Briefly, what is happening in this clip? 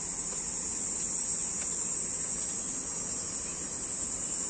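Steady outdoor city ambience: a low rumble of distant traffic with a constant high hiss over it, and no distinct events.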